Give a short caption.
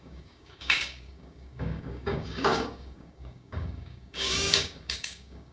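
Cordless drill-driver run in about three short bursts, its motor whirring up and down as it drives small black screws into the battery case, with light clicks of handling in between.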